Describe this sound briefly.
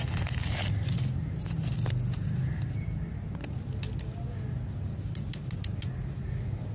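A paper candy wrapper being peeled and crinkled by hand.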